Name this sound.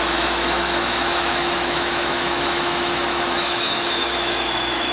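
electric motor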